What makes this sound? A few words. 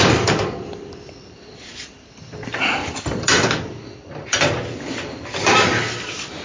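knocking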